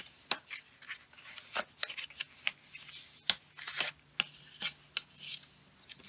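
Bone folder rubbed along the folds of cardstock to burnish the creases crisp: a run of short, uneven scraping strokes with paper handling between them.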